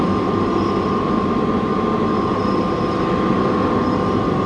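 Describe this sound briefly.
Hydraulic hose crimping machine's electric motor and pump running steadily under load as the dies press a hose fitting: an even hum with a constant high whine.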